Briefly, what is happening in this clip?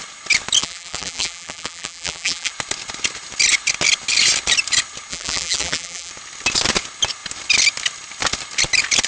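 Irregular light metallic clicks, taps and rattles, coming in clusters, as the housing and keyboard cover are taken off a 1957 Friden STW-10 mechanical calculator.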